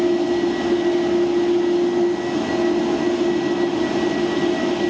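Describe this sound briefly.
Airbus A318's CFM56 jet engines running with a steady hum and a thin high whine over a broad rush of noise.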